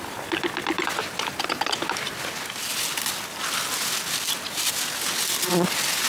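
Handheld berry-picking rake combing through wild blueberry bushes: a burst of rapid clicking and rattling about a half to two seconds in, then lighter scattered clicks and leaf rustle. A brief low pitched sound comes about five and a half seconds in.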